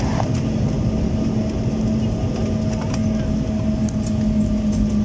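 Airliner cabin noise as the jet rolls along the runway after touchdown: a steady rumble with a constant hum and a few faint rattling clicks.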